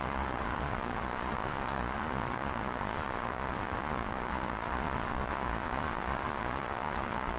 Recording in front of two bars that are now closed (Dirty Onion and Thirsty Goat), the local area is much quieter, windy, and isolated. This is five days after the new Lockdown 2 in Belfast started.